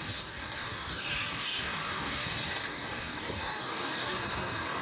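Ride noise from on board a small vehicle moving along a town road: a steady rumble with continual low jolts and rattles.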